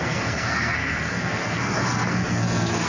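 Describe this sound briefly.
Road traffic passing.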